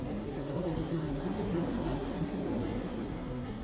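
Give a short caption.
Steady engine and road noise of a car driving through city traffic.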